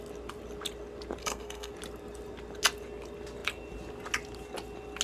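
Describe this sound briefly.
A person chewing a microwaved plant-based chicken strip (Beyond Chicken grilled strip) close to the microphone.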